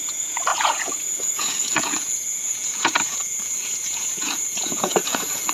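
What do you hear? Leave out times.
Steady chorus of night insects chirring at several high pitches, with scattered rustles and sharp clicks of footsteps pushing through wet grass.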